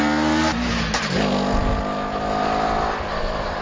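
Kawasaki Ninja 400's parallel-twin engine as the motorcycle is ridden hard past the camera. The engine note climbs, drops sharply about a second in, then climbs again under acceleration.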